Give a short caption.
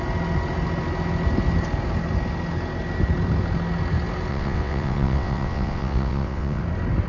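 Cummins diesel engine of a Ford F-750 medium-duty truck idling steadily, with a faint steady high whine on top.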